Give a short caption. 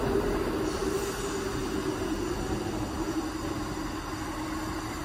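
An SNCF Fret locomotive with a Y 8000 diesel shunter coupled behind it rolling slowly past. A steady engine drone over the rumble of wheels on track, with a low hum that drifts slightly lower and slowly fades.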